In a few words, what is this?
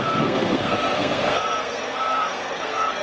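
reversing alarm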